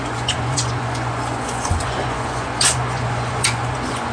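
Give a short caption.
Close mouth sounds of eating ripe mango: irregular wet smacks and clicks of chewing and sucking the soft fruit, over a low steady hum.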